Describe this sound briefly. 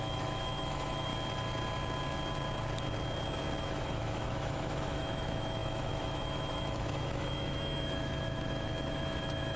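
Helicopter cabin noise in flight: a loud, steady drone of engines and rotors with high, steady whine tones over a low throb.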